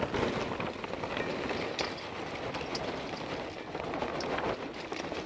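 Homemade lump charcoal pouring from a bag into the metal bowl of a small Weber charcoal kettle grill: a steady clatter of many pieces tumbling onto the grate and onto each other.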